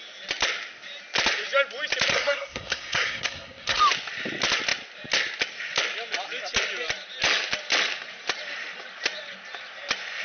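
Paintball markers firing: a long string of sharp pops at irregular intervals, some in quick runs of two or three shots.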